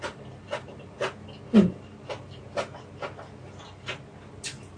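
Close-miked chewing of stir-fried ramen with bean sprouts: a run of sharp crunches and wet mouth clicks about twice a second, with one louder short 'mm' falling in pitch about two seconds in.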